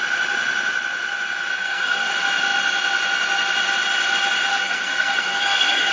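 Cockpit noise of a CH-47 Chinook helicopter in flight, its twin turboshaft engines and drive train giving a steady whine with several high pitches over a constant rush.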